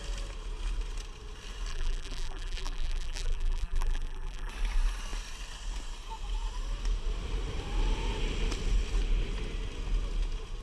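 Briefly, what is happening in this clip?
Electric dirt bike riding a dirt trail.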